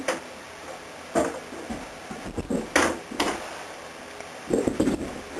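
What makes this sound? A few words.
knocks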